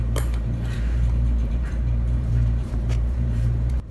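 A steady low hum with a few light clicks, one sharper about half a second in. The hum drops abruptly near the end.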